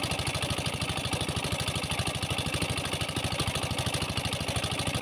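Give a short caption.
Engine of a water pump running steadily at a constant speed, driving high-pressure hoses for hydraulic tin mining, with the hiss of water jets spraying onto the mud.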